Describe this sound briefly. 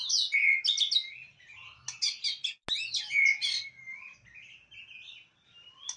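White-rumped shama (murai batu) singing in a cage.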